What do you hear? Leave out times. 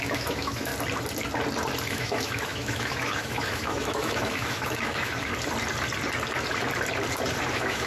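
Hot oil in a two-basket deep fryer sizzling and crackling hard around cold, wet potato slices as the water on them boils off.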